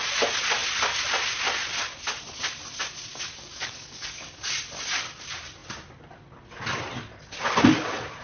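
Stick broom scrubbing a wet tiled floor and wall base in quick rasping strokes, stopping about five seconds in. A couple of short thuds follow near the end.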